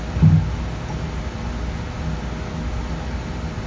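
Steady low background hum with one dull thump about half a second in, as a microphone stand is handled while the sound is being set.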